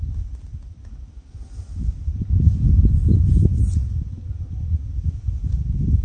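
Low, uneven rumble of wind on the microphone, growing louder about two seconds in.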